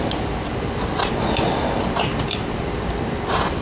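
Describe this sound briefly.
Whittling knife paring thin shavings from basswood: a handful of faint, short slicing cuts at uneven intervals as the edges are rounded off.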